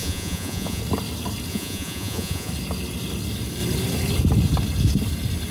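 Water gurgling low in a root-blocked sewer line, with scattered small knocks and a louder run of knocking about four and a half seconds in.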